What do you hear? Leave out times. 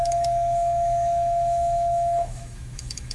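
Computer mouse clicks: a quick pair.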